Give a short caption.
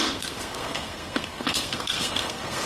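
Socket wrench working the bolts of a five-speed manual gearbox's rear cover: irregular metallic clicks and taps, a few with a short ring as the tool and bolts knock against the case.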